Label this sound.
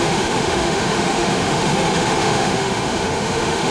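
gas torch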